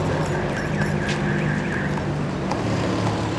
Santiago de Cuba, calle Alameda, near bus terminal